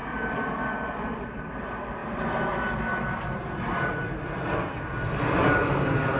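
Twin-engine jet airliner flying overhead: a steady jet-engine rumble with a thin, high engine whine, growing louder in the second half as the plane comes closer.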